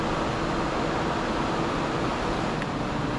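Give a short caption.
Sears Viewsaver window air conditioner running just after being switched on: a steady rush of fan air over a low hum. A few light clicks are scattered through it.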